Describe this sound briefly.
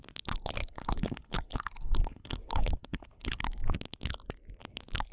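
Wet ASMR 'ear eating' mouth sounds made right at a binaural microphone: rapid smacking and clicking of lips and tongue.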